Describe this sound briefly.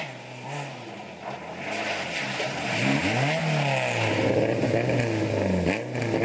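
Rally car engines revving hard through snowy hairpins.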